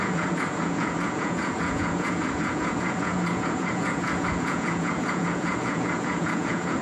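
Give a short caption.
Steady mechanical whir and hiss with a fast, even flutter, running without change.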